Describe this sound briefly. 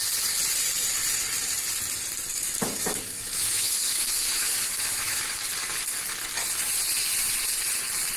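Paniyaram of dosa batter frying in oil in the wells of a kuzhi paniyaram pan over a gas flame, with a steady sizzle. A few light clicks come as a fork turns the balls over in their wells.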